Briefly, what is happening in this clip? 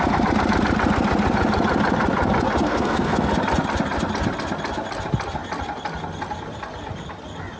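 Diesel engine of a 10 kVA generator set starting up.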